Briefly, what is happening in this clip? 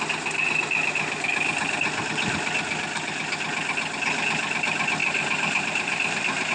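Yanmar KE50 compact tractor's engine running steadily at low speed as the tractor creeps up a loading ramp.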